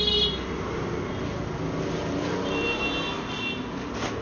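Steady road-traffic noise with a loud, brief high-pitched sound at the very start, two shorter high tones about three seconds in, and a click just after four seconds.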